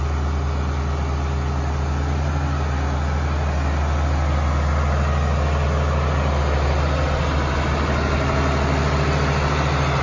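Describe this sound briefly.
International 1566 tractor's turbocharged six-cylinder diesel running steadily at idle, its pitch unchanging.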